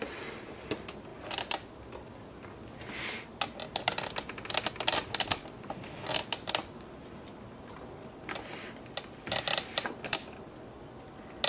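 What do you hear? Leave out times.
Wooden spinning wheel clicking and tapping, in irregular clusters of quick sharp clicks with short pauses between.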